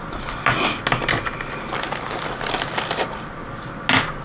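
Small metal parts from a 3D printer kit's hardware bag clinking as they are handled and sorted by hand: a few scattered clicks, then two sharper clinks about half a second apart near the end.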